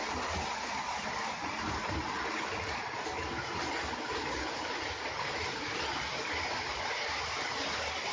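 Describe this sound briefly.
HO scale model trains running on the layout's track: a steady rolling whirr of wheels on rails and small motors, with faint clicking over the rail joints.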